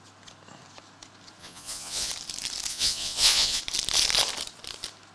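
A foil trading-card pack wrapper crinkling as it is torn open by hand. It starts about one and a half seconds in and goes on for about three seconds.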